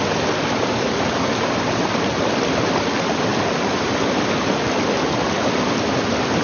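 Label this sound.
creek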